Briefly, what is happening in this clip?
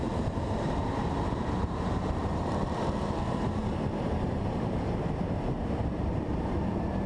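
Oval-track race car's engine running hard at racing speed.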